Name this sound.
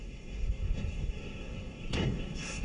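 drum lid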